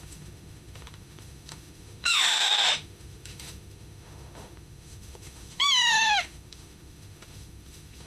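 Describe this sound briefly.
Parakeet chick giving harsh begging calls while being spoon-fed, asking for more food.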